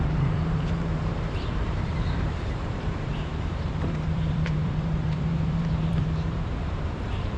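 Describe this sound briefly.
City street traffic noise.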